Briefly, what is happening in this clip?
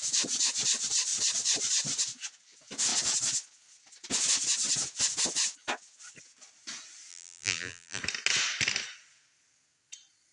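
Drywall pole sander scraping back and forth over dried joint compound on the ceiling and upper wall.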